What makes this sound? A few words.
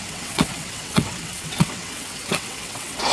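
hoe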